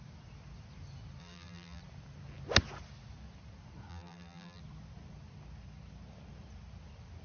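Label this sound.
golf club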